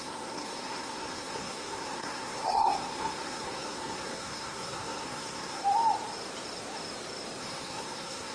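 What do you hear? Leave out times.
Ryukyu scops owl calling.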